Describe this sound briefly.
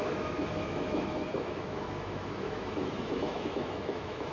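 PESA Elf (EN76) electric multiple unit running close past along the platform: a loud rumble of wheels on rail with a steady whine from its traction motors.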